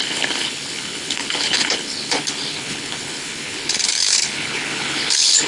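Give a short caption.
Ratcheting socket wrench clicking in short bursts as the windshield bolts are backed out.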